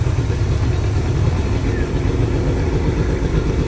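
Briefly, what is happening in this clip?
Outboard motor pushing a canoe, running steadily.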